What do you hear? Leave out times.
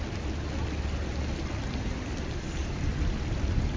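Steady outdoor background noise: an even hiss with a low rumble and no distinct events.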